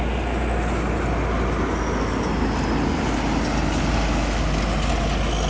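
Road traffic: a heavy vehicle such as a truck running along the highway, engine and tyre noise at a steady level with a deep rumble underneath.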